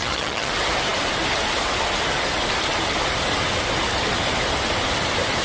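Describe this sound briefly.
Heavy rain and rushing floodwater.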